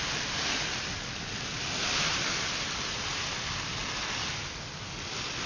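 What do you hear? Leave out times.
Rain and gusting wind of a Kalbaishakhi (nor'wester) storm.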